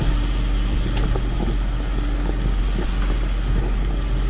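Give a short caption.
Fishing boat's engine running steadily with a low hum, with water splashing beside the boat.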